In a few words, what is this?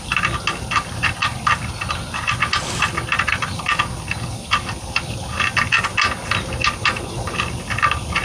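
drain plug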